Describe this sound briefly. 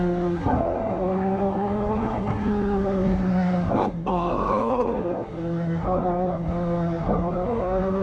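Kawasaki ZX-10R's inline-four engine running under way at cruising revs.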